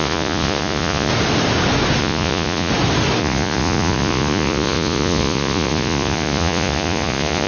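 Dingmans Falls, a tall waterfall sliding down stepped rock ledges into a pool, rushing with a steady, even noise close by.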